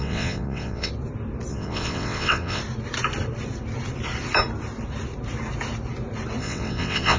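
A knife sawing through a crisp pan-fried wrap on a ceramic plate: faint scraping, with a few sharp clicks of the blade against the plate, the loudest about halfway through.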